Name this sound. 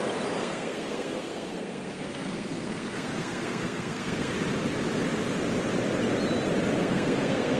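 ocean waves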